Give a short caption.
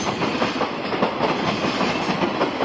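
Container freight train's flatcars rolling past as the train pulls out, wheels clattering steadily over the rail joints with many sharp clicks.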